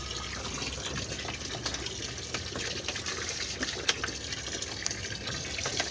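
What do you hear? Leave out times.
A stream of water pouring steadily and splashing into the drum and centre drain of an LG top-loading washing machine during cleaning, with a low steady hum underneath.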